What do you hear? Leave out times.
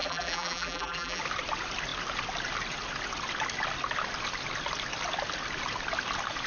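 Babbling stream running steadily.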